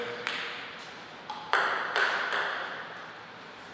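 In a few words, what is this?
table tennis ball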